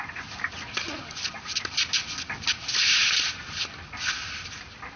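A tennis racket strikes the ball on a serve about a second in, followed by quick footsteps as the server runs in, with a short scuff of shoes on the court surface midway.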